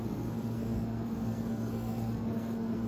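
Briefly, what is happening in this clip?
Hankyu 1000 series electric train standing at the platform, its onboard equipment giving a steady, unbroken hum.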